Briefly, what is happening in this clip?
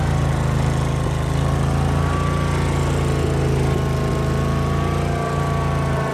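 Dixie Chopper zero-turn mower engine running steadily, with a higher whine over it that wavers slightly in pitch. The blade belt is off, so the blades are not turning.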